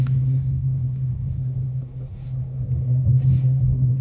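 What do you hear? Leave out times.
Dodge Charger SRT's V8 idling, heard from inside the cabin as the car is reversed slowly into a parking space. A steady low engine hum runs throughout, with a few short bursts of hiss over it.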